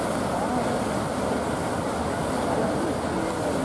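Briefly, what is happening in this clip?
Steady rumble of a wooden fishing boat's engine running under way, mixed with the wash of surf on the estuary bar.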